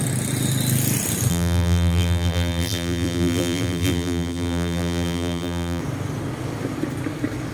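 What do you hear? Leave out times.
Low, continuous rumble of road traffic that swells and fades, with a few short clicks.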